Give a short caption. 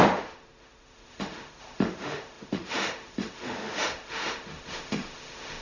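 Heavy footsteps on a floor.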